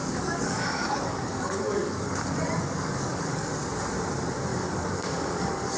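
Busy indoor public-space ambience: a steady wash of noise with background voices and a couple of faint clicks.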